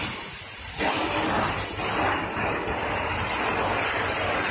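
Car-wash pressure wand spraying water and foam onto a car body, a steady hiss that eases briefly between two and three seconds in.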